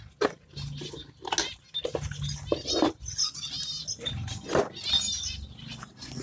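Cage finches chirping in short, high calls, with several sharp knocks as the wooden nest box and cage are handled. The loudest knock comes about four and a half seconds in.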